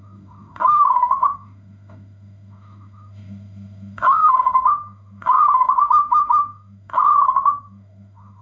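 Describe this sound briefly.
Zebra dove (perkutut) cooing.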